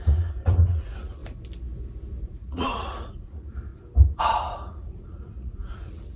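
A man exhaling hard through the mouth on squat reps, twice in the middle. There are a few dull low thumps, the loudest about four seconds in.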